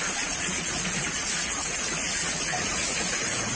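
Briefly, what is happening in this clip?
Steady hiss of water, even and unbroken, with no distinct splashes or knocks standing out.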